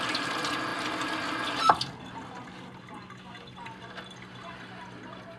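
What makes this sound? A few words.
water tap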